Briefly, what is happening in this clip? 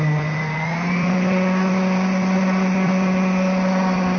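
Cordless orbital sander running steadily as it sands down a cured epoxy repair on a fibreglass boat hull.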